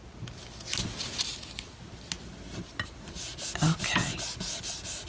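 Fingers rubbing a paper sticker down onto a planner page: a sharp tap about a second in, then a run of quick, light scratchy rubbing strokes, several a second, from about halfway through.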